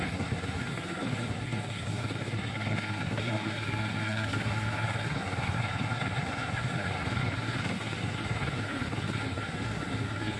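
Motorized rice thresher running steadily, a constant engine drone, while sheaves of harvested rice stalks are fed into its drum.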